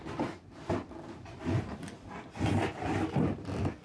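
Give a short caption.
Cardboard packaging rubbing and scraping as an inner box is slid out of its outer cardboard sleeve, with scattered light knocks.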